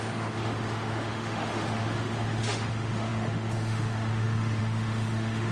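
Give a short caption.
Heavy diesel engines of a road paver and the dump truck feeding it gravel, running at a steady speed in a constant low drone. A few scattered clicks and rattles come through it.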